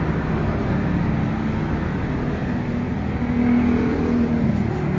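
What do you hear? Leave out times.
Road traffic on a wet road.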